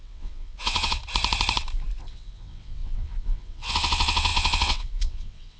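Airsoft rifle firing two full-auto bursts of rapid, evenly spaced shots over a motor whine, each about a second long, the second the louder.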